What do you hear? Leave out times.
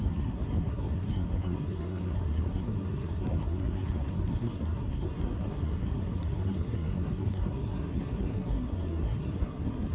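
Steady road and engine rumble of a car being driven, heard from inside.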